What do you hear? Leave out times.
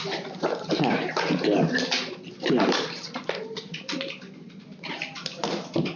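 Sheets of paper rustling and being shuffled on a table, a run of crackles.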